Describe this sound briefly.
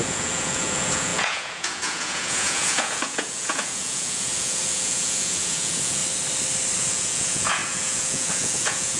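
Drop-forging plant noise: a steady high hiss over a constant hum, with scattered metal clanks and knocks.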